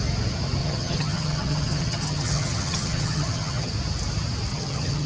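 Steady outdoor background noise: a low rumble with a steady high hiss over it, and a few faint ticks.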